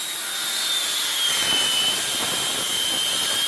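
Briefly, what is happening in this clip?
Handheld electric circular saw cutting through a thick square wooden post, its whine sagging in pitch as the blade bogs down in the wood.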